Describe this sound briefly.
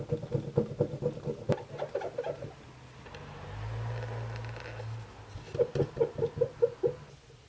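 Cotton swab scrubbing hard along the soldered seams of a glass box, working copper patina into the solder.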